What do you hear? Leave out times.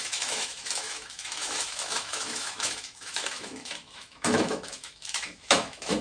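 Thin plastic bread wrappers and a plastic container being handled and crinkled.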